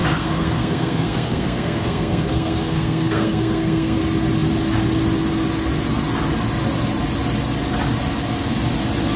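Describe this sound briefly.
Automatic spray-painting machine running: a steady machine hum under the hiss of pneumatic spray guns.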